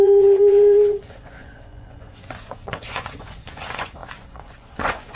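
A girl's voice holds the last sung note of a line for about a second, then soft rustling and crackling of paper pages being handled and turned, with a louder rustle near the end.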